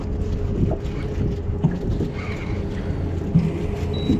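A boat engine running steadily with an even hum, and wind rumbling on the microphone.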